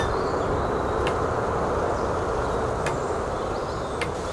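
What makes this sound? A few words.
ambient noise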